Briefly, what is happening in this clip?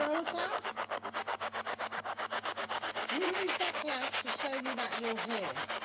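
Spirit box, a radio sweeping rapidly through stations.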